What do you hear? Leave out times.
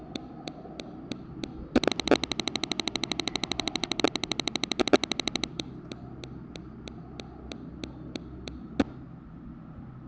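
Rapid sharp clicking over a faint steady hum.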